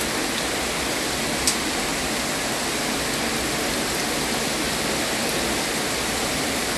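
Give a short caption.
Rain falling in a steady, even hiss, with a couple of faint sharp ticks.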